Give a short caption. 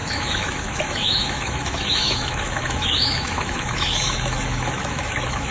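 Water trickling and splashing steadily over a small stone step into a shallow pool, with three sharp clicks.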